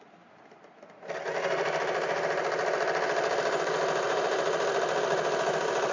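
Electric sewing machine starting about one and a half seconds in and then running steadily at speed, stitching along an elastic waistband.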